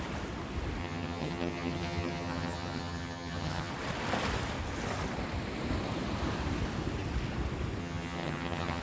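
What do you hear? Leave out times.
Sea waves breaking and washing up on the beach.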